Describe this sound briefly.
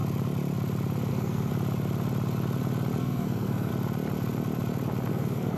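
Yamaha Mio bore-up scooter's single-cylinder four-stroke engine running through a DSM aftermarket racing silencer.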